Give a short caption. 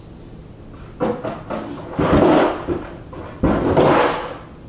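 Cardboard scraping and rustling as a cat pushes through a hole cut in a cardboard panel.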